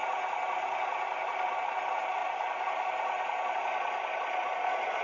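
Diesel railcar engine sound from a Zimo sound decoder, an adapted 'Schienen-LKW' rail-truck sound file, playing through the small loudspeaker of a Dapol O-gauge AEC railcar model. It runs steadily, with a light rattle and little bass.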